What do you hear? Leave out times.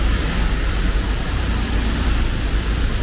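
Rain and road traffic on a wet city street: an even hiss of rain and tyres over a heavy low rumble.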